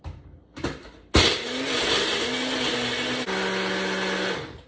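Single-serve personal blender crushing ice cubes with milk and protein powder. A couple of clicks come as the cup is seated on the base, then the motor starts suddenly about one and a half seconds in. It runs for about three seconds, its pitch stepping down partway through, and stops just before the end.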